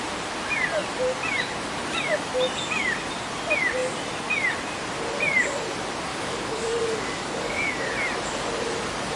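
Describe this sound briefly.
Birds singing over a steady rush of flowing river water.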